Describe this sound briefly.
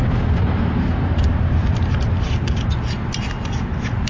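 Small metallic clicks and light scraping as an oil return line fitting is screwed by hand onto the AN adapter in a turbocharger's return port, over a steady low rumble.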